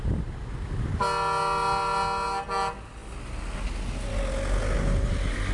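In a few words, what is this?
truck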